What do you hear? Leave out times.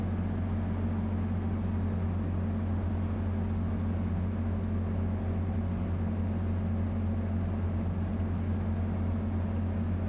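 Dennis Dart bus engine running at steady revs, heard from inside the passenger saloon as a constant low drone with no change in pitch.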